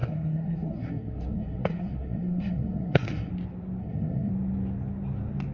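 Sharp pops of pickleball paddles hitting the plastic ball during a rally, four clear hits with the loudest about two and a half seconds in. Under them runs a steady low engine-like drone that dips slightly in pitch at the start and stops near the end.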